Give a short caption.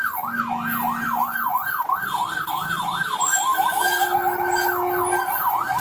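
A siren yelping rapidly up and down.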